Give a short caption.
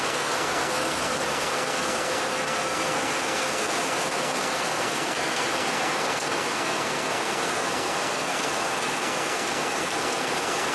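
Side-mount blueberry harvester working a row of bushes: a tractor engine runs steadily under a dense, even noise from the shaker rods beating the bushes. The sound holds level throughout.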